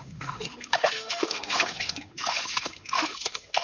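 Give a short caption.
Bare feet wading through shallow muddy water: irregular splashes and sloshes with water dripping.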